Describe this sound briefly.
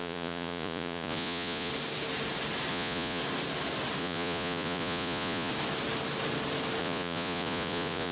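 Steady noise of running machinery on a wool-scouring line's feed and accumulation section, a dense even rushing sound with a faint hum that fades in and out.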